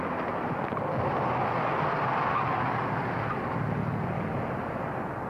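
A car driving past, its engine and tyre noise growing louder for about three seconds and then fading as it moves away.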